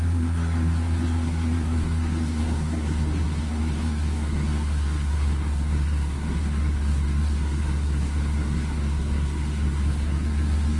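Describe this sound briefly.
Motorcycle engine running steadily at cruising speed, heard from aboard the moving vehicle.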